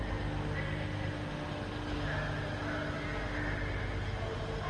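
TransPennine Express Class 185 diesel multiple unit moving slowly along the platform, its underfloor diesel engines giving a steady low hum.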